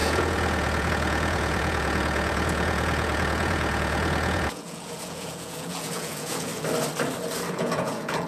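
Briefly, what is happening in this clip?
Leafy cuttings rustling and crackling as they are pushed into a wooden bin.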